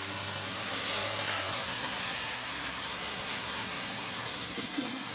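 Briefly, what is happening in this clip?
Wet-street traffic in the rain.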